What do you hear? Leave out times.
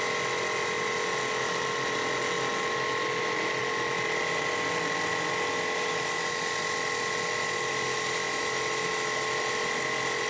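Vincent CP-4 screw press running steadily with polymer feeding through it, its drive giving a constant whine of several steady tones over an even mechanical noise.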